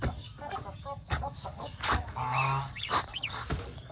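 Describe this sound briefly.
Goslings peeping.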